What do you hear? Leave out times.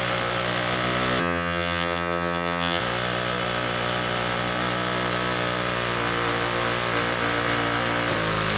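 ATV engines revving unevenly.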